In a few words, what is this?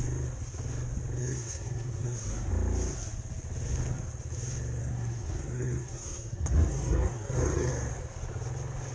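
UTV engine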